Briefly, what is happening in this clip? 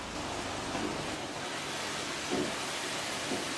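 Goat meat sizzling as it is stir-fried in oil in a frying pan and turned with a wooden spatula.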